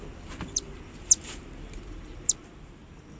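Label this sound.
bird chick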